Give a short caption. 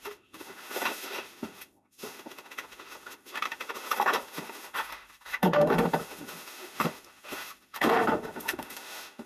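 PC component boxes and packaging being handled and opened: irregular rustling, scraping and tapping of cardboard and plastic.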